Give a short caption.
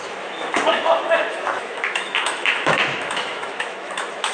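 Table tennis rallies: the plastic ball clicks off rackets and the table in quick exchanges.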